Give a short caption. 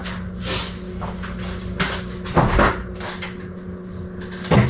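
Knocks and clunks as a food storage container is put away and a kitchen door is opened and shut.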